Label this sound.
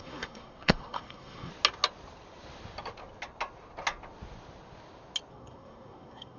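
clicks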